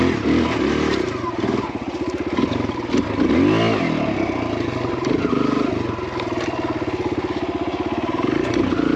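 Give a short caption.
Big-bore Kawasaki KLX170 dirt bike's single-cylinder four-stroke engine through a BBR aftermarket exhaust, revving up and down in short throttle bursts at low speed.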